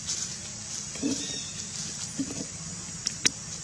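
Two short, low calls from a macaque, just over a second apart, over a steady low rumble, with one sharp click near the end.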